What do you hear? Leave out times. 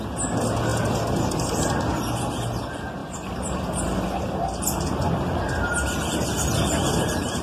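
Small birds chirping in short, high calls throughout.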